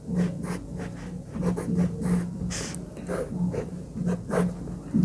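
Pen scratching on paper in a run of short, quick strokes, as boxes are drawn around written equations.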